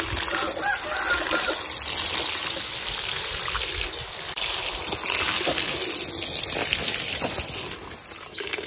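A fine spray of water showering onto a potted plant and its pine-needle mulch, a steady splashing patter that stops about seven and a half seconds in.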